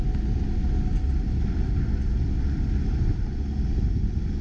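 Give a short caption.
Toyota Hilux 4x4 driving along a dirt track: a continuous loud rumble of engine and tyres on the dirt, picked up by a camera mounted on the outside of the truck.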